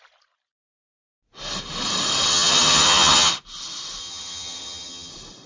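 Spectacled cobra hissing twice: a loud hiss of about two seconds, then a softer one about as long.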